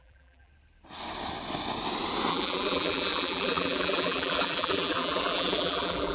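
Ashoka anar (flower-pot fountain firework) bursting into flame about a second in, spraying sparks with a loud rushing hiss. The hiss swells to a peak and dies away just before the end as the fountain burns out.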